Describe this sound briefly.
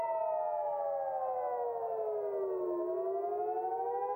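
Civil defense air-raid siren wailing.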